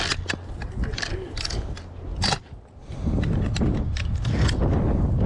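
Footsteps crunching on packed snow, mixed with irregular clicks and rattles of gear being carried. About two and a half seconds in, a steady low rushing noise sets in.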